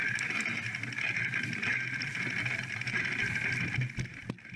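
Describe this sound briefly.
Steady rush and splashing of shallow stream water as riders wade through it on foot, pushing mountain bikes along the stream bed.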